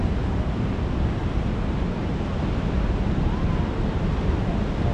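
Ocean surf breaking and washing onto the shore in a steady, even rush of white water, with wind rumbling on the microphone.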